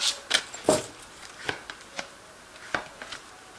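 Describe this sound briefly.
A tarot deck being shuffled by hand, with cards drawn and laid down on a cloth-covered table.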